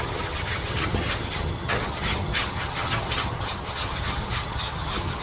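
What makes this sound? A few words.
paintbrush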